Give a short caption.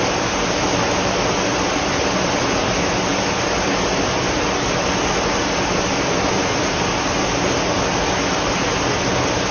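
Ōko Falls, a tall waterfall, pouring down a rock face into its plunge pool: an even, unbroken rush of falling water.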